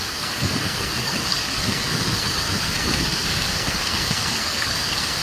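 Steady outdoor background hiss, something like trickling water, with irregular low rustling and rumble underneath.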